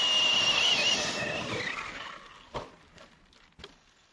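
Radio-controlled model truck driving over sand and gravel: a high, slightly wavering electric-motor whine with tyre and gravel noise, fading away after about two seconds. Two faint knocks follow.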